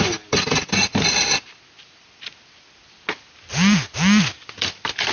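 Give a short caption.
Irregular bursts of scraping and rubbing from a steel wheelbarrow and hand tools being worked over concrete and mud.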